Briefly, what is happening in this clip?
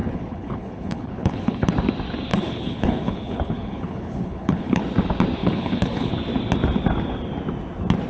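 Aerial fireworks display.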